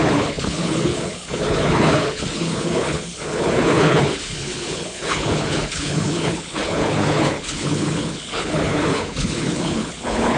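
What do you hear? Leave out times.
Carpet-cleaning extraction wand worked back and forth across carpet under the extractor's vacuum.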